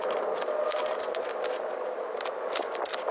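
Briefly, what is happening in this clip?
Small plastic building bricks being handled and snapped together: irregular light clicks and taps.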